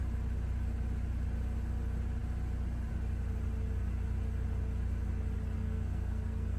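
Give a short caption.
Supercharged four-cylinder engine of a 2004 Mercedes-Benz C230 Kompressor idling steadily after a cold start, heard at the exhaust tailpipe.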